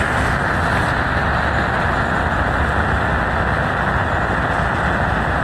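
Tecsun PL-660 portable receiver giving a steady hiss of static from its speaker, tuned to a shortwave channel with no one transmitting. A little over half a second in, the hiss turns duller as its higher part drops away.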